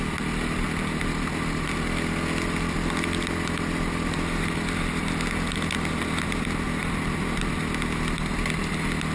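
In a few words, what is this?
dirt bike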